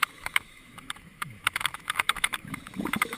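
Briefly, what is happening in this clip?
Scuba diver breathing through a regulator underwater.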